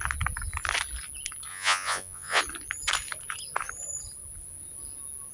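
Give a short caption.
Footsteps crunching irregularly through grass and dry leaf litter. A steady high insect trill runs behind them.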